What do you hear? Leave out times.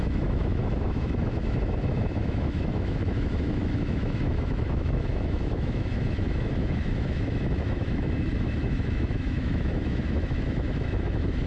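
KTM 890 Adventure's parallel-twin engine running steadily at low road speed, under a heavy rumble of wind on the helmet microphone.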